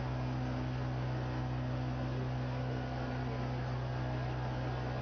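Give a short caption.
A motorboat's engine droning at a steady pitch while under way, with water rushing and splashing along the hull.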